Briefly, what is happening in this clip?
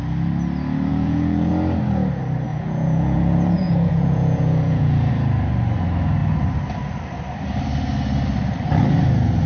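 2017 Harley-Davidson Road Glide Ultra's Milwaukee-Eight V-twin, running through Toxic Outlaw slip-on mufflers with no baffles, revving and accelerating away in several rising sweeps. It fades as the bike rides off.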